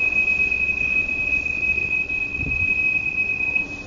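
Steady, high-pitched beep from an EDM machine's electrode contact buzzer, sounding while the copper electrode touches the workpiece: the signal that contact is made and the axis can be zeroed. It cuts off suddenly near the end as the contact is broken.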